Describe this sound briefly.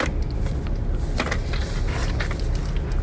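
VHS tapes being handled and taken from a shelf.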